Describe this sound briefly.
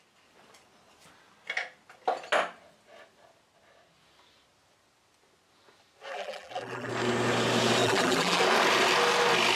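Rockwell woodworking bandsaw running with a steady motor hum and cutting a small piece of thin plywood, louder while the blade is in the wood.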